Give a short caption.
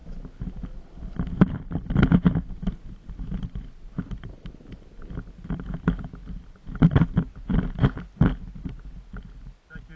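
Movement noise from a camera carried along a rough dirt trail: dense, irregular knocks and rattles over a low rumble, with a faint high tone that comes and goes.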